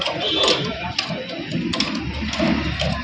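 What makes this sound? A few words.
hand tools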